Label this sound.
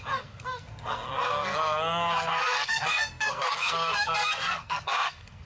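goose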